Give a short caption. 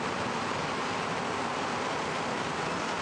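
Inside an MR-63 rubber-tyred metro car running at speed through the tunnel: a steady, loud rush of running noise from the car's tyres and running gear, heard from the cabin.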